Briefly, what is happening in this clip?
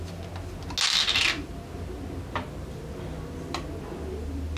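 Plastic screw-cap lab tube being handled.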